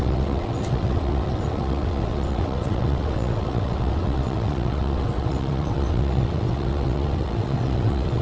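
Distant Falcon 9 rocket launch heard as a low, steady rumble, with a faint steady hum above it.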